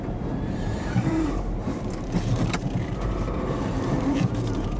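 An off-road 4x4 crawls over a rough dirt trail with its engine running steadily at low speed. A couple of sharp knocks and rattles come from the vehicle as it bumps over the ground.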